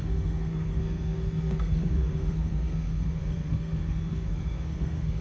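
Jet airliner cabin noise while taxiing: the engines' steady low rumble with a constant hum, heard from inside the cabin.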